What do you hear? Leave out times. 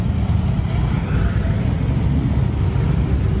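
A procession of motorcycles, mostly big touring bikes, riding past one after another, many engines running together in a steady low rumble.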